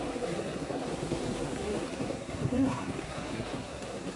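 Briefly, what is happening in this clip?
Rough sea surf breaking and washing up a pebbly beach in a storm, a continuous rushing noise.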